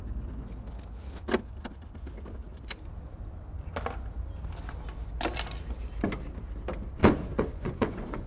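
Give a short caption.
Hand work on a car headlight: scattered metallic clinks from a T-handle socket wrench, with knocks and clicks of the plastic headlight unit and its connectors being worked loose.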